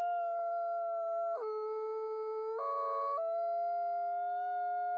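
Wolves howling in chorus: several long howls at different pitches overlap and are each held nearly level. The voices step to new pitches about one and a half seconds in and again around three seconds.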